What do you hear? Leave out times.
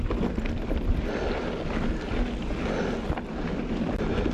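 Mountain bike rolling over a rocky dirt singletrack: tyres crunching on gravel.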